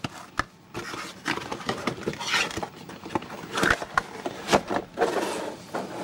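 Cardboard packaging being handled: a sleeve slid off a camera box and the box opened, with scraping and rustling and a string of light knocks and taps.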